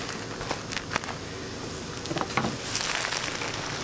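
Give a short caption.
Crackling and crunching as a knife cuts through a cotton-candy roll packed with crunchy cereal and candy pieces. Scattered clicks come over a steady hiss of background noise.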